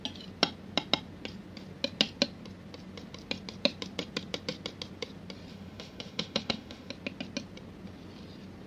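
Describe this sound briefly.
Palette knife mixing and spreading thick wet paint: clusters of sharp, sticky clicks and light scrapes as the blade presses into and lifts off the paint, with short pauses between strokes.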